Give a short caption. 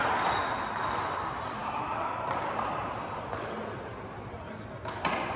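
Sharp smacks of a rubber handball echoing around a large indoor court.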